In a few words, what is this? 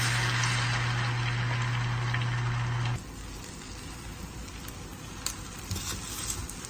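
frying egg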